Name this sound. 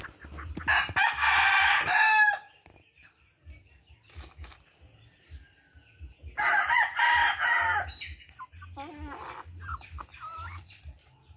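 rooster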